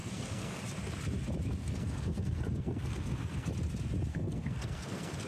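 Wind buffeting the microphone of a moving open-sided vehicle, a loud, low rumbling noise that grows stronger about a second in.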